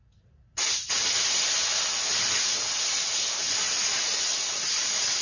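Compressed-air blow gun on a hose: a short blast about half a second in, then a loud, steady hiss of air. The air is blown into the joystick's auxiliary button to clear out water suspected of causing a bad contact.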